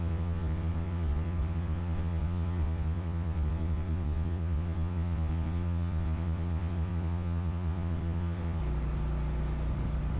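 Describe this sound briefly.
Engine of an engine-driven welding machine running steadily.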